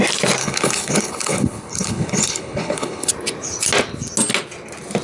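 Adhesive tape being pulled off its roll and wrapped around a metal tube: crackling, tearing in short bursts, with a few sharp clicks, the loudest a little past three and a half seconds in.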